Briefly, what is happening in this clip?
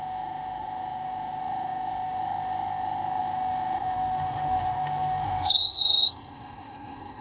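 A lathe runs with a steady hum while a twist drill in the tailstock chuck bores through a maple-and-epoxy pen blank.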